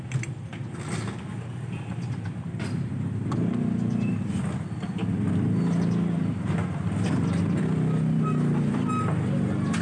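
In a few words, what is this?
vehicle engine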